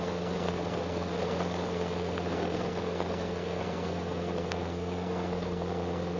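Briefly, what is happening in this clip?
Van's RV-8 light aircraft's piston engine and propeller running steadily at power, heard from inside the cockpit.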